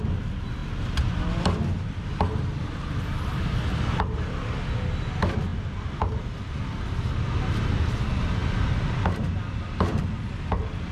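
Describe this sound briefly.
Meat cleaver chopping crocodile meat on a thick wooden chopping block: irregular sharp knocks, some in quick pairs, over a steady low rumble of traffic.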